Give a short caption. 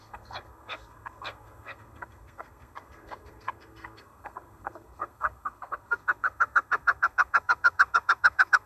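Chukar partridge giving its rapid repeated chuk-chuk call in two long, loud runs.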